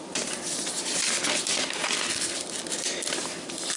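A square of shiny origami paper being handled and creased: irregular crinkles, rustles and small crackles as the folds are pressed.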